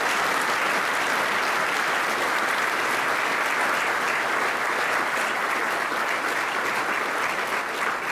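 Large audience applauding steadily to welcome a speaker, a sustained round of clapping that eases off slightly near the end.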